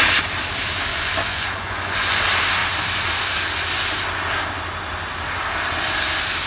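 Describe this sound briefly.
Oxy-fuel cutting torch hissing as it cuts through the steel wall of a 1000-gallon tank.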